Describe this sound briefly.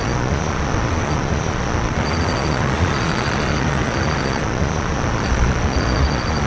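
An insect chirping in short trains of rapid, high-pitched pulses that start and stop again and again, over a steady low rumble and hiss.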